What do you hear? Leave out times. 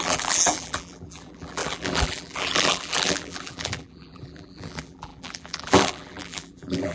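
A 2022 Bowman Chrome Mega Box of trading cards being torn open by hand.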